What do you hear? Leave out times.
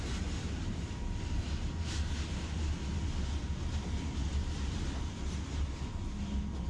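Steady low rumble and hiss of a Beijing subway train running on an elevated track, heard from inside the carriage, with a faint steady whine.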